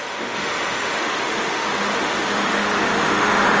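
Outdoor background noise on a car lot: a steady rushing hiss with a faint low hum, growing slowly louder, like traffic or a nearby machine.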